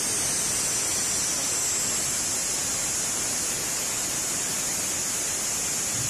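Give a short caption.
Pressurised nitrogen escaping from a refrigeration system in a steady, loud hiss, as the nitrogen charge from the leak-tightness pressure test is bled off.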